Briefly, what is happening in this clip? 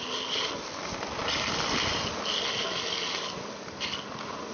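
Steady rush of wind on the microphone and road noise of the camera's vehicle and a longboard's wheels rolling on wet asphalt.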